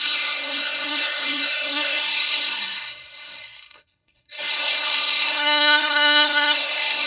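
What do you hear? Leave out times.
High-speed electric motor of a small handheld power tool used on carved wood, running at a steady pitch.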